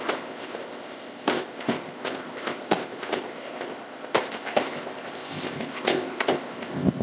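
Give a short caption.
Fireworks going off: many sharp bangs and pops in irregular clusters, with a steady rumbling haze between them.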